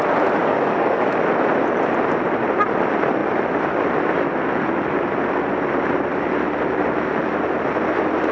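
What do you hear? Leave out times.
Motorcycle riding along at road speed: a steady rush of wind over the microphone with the engine's even drone beneath it.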